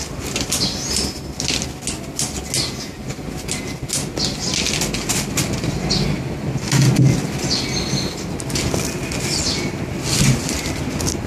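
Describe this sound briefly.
Bonsai shears snipping twigs and leaves as a tree is pruned: many sharp, irregular snips in quick runs.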